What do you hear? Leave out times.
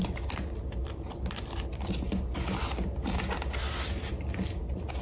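Clear plastic cash envelopes and paper bills being handled, rustling and crinkling quietly, with a few light clicks.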